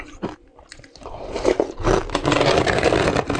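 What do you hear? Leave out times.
Ice being crunched between the teeth in quick, irregular bites, and a metal spoon scraping and digging into a plastic tub of frozen ice.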